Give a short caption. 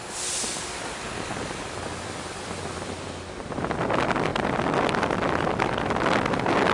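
Wind buffeting the microphone and ZBoard electric skateboard wheels rolling over city pavement.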